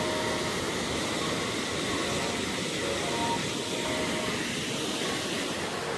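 Loud, steady rush of fast water cascading over concrete baffle blocks and churning white down a narrow spillway channel.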